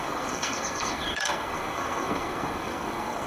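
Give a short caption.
Liquid pouring and trickling into a steel bowl as a faint steady hiss. Later come scattered clicks and short rustling handling noises.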